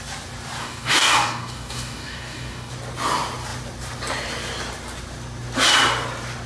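A man's sharp, forceful breaths, three of them: about a second in, near the middle and near the end, the first and last loudest. This is the effort of straining to bend steel by hand.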